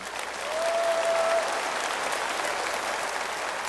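Audience applauding, the clapping swelling in the first second and then holding steady.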